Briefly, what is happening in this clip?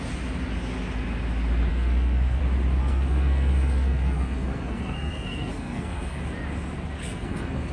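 Street traffic on a wet road, with tyres hissing through water.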